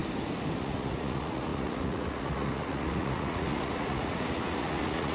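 Small waves breaking and washing up on a sandy beach: a steady surf.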